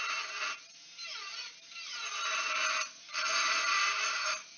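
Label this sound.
angle grinder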